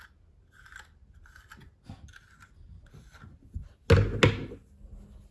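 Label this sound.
grooming brush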